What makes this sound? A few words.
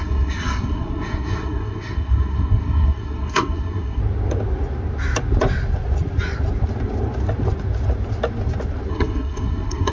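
crow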